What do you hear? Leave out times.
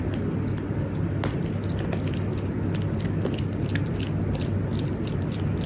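Italian greyhound puppy chewing and gnawing a green dental chew stick held in a hand: a steady run of small clicks and crunches.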